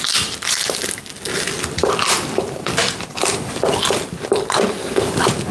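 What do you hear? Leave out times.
A person chewing a mouthful of pizza: a run of short, irregular crunches and mouth clicks.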